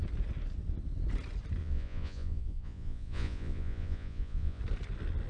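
YT Jeffsy trail mountain bike rolling fast down a dirt trail: wind buffets the action camera's microphone with a constant low rumble over tyre noise, and a few sharp clatters come from the bike going over bumps.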